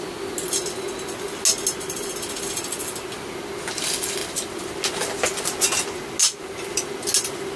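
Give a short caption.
Scattered metal clinks and knocks as a long aluminum gantry plate is handled and set against steel uprights, over a faint steady hum.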